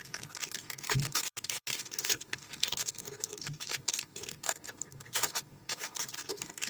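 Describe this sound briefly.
Clear cellophane bag crinkling and rustling in irregular crackles as a chocolate tile is slid into it and the bag is handled.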